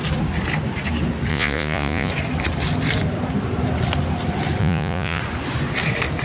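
Small latex balloons stretched and rubbed between the fingers: faint, scattered rubbery squeaks and crinkles over a low steady hum.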